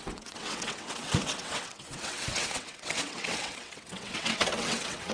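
A thin clear plastic bag crinkling and rustling in bursts as it is pulled off a PC case, with a couple of low knocks partway through.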